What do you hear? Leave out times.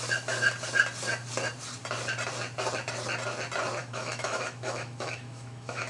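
Metal spoon stirring a thick okra curry in a metal pan, scraping and clinking against the pan so that it rings faintly with each knock.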